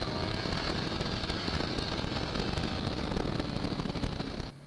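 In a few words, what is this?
motorcycle engine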